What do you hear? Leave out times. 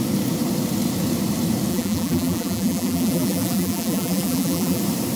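Sliced onions, bell peppers and beef steaks sizzling steadily in oil on a hot griddle pan, turned now and then with metal tongs.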